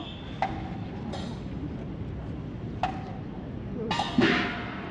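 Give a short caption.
Sharp clacks or knocks, several at uneven spacing.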